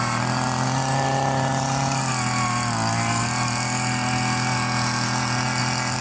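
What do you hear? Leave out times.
An engine idling steadily nearby.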